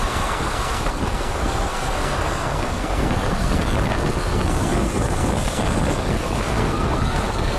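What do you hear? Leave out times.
Wind buffeting a motorcycle-mounted camcorder's microphone at road speed, with the motorcycle's engine running underneath and its note rising a few times as it accelerates.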